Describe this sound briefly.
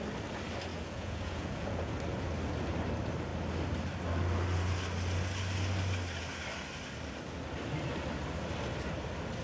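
Hitachi Zaxis demolition excavator at work: its diesel engine and hydraulics run with a steady low hum, under continuous clattering and grinding of broken concrete and rebar in its grab.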